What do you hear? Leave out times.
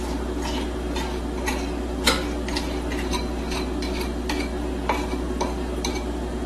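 A wire whisk and a spatula tapping and scraping against the rim and sides of a glass mixing bowl as melted chocolate mixture is scraped out: irregular light clicks.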